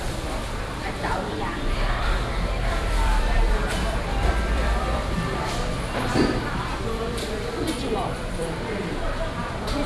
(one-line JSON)
{"title": "新屋公有零售市場, Xinwu Dist. - Walking in the market", "date": "2017-07-26 08:06:00", "description": "Walking in the market, traffic sound, Cicada cry", "latitude": "24.97", "longitude": "121.10", "altitude": "92", "timezone": "Asia/Taipei"}